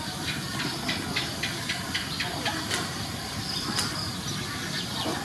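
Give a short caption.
A steady background hiss with many short, high chirps scattered throughout and light, sharp clicks while a kitten eats from a china plate.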